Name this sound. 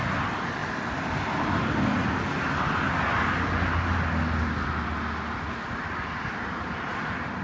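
engine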